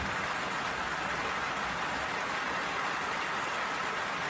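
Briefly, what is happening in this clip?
Steady rain falling, an even hiss with no letup.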